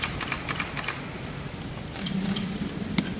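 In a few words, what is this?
camera shutter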